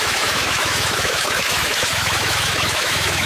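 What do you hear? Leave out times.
Shallow water running and trickling along a muddy drain channel.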